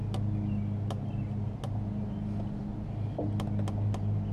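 Sparse, irregular sharp clicks of a hand tool working the bolt of a motorcycle frame slider as it is snugged tight, over a steady low hum.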